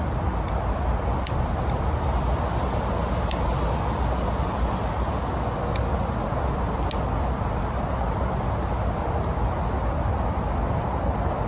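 Outdoor woodland ambience: a steady low background rumble with a handful of sharp ticks scattered through it, and a brief twitter of high small-bird notes about nine seconds in.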